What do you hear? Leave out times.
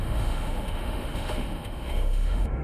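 Steady low rumble of engine and road noise inside a moving car, as picked up by a dashcam.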